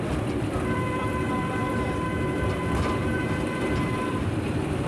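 Park toy train in motion, a loud steady running rumble, with a steady pitched tone held for about three and a half seconds from about a second in.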